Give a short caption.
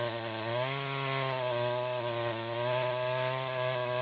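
STIHL MS 660 two-stroke chainsaw held at full throttle while cutting into a large rain-tree trunk, the engine note wavering as the chain loads in the wood.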